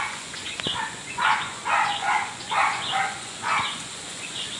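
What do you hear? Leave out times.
Birds chirping in quick, repeated short calls.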